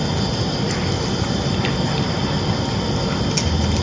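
Steady high-pitched chorus of night insects, with one sharp click about three and a half seconds in.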